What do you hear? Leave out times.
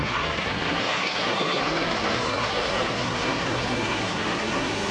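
Airbus A380's four Rolls-Royce Trent 900 turbofan engines climbing out after takeoff: a loud, steady jet roar with a deep rumble underneath.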